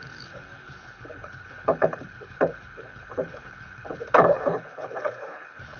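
Irregular knocks and bumps on a plastic fishing kayak as an angler handles his rod and reel, over a steady hum. The knocks are grouped in the middle, and the loudest comes a little past halfway.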